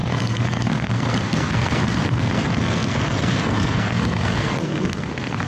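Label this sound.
firecracker string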